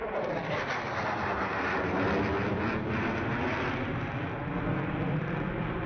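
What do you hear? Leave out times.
Sukhoi Su-34's twin jet engines, a loud, continuous roar as it flies past at low level.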